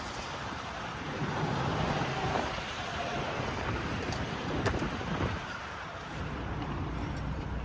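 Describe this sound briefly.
International LoneStar semi truck's diesel engine idling, first heard outside under wind noise on the microphone.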